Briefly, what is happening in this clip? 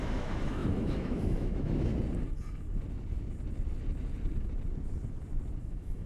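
Airflow buffeting the microphone of a camera on a tandem paraglider in flight, a rushing noise that surges and eases in gusts.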